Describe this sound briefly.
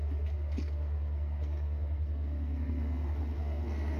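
A steady low mechanical hum of a running motor.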